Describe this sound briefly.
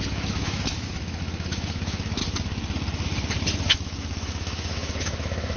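Vintage hit-and-miss stationary gas engines running.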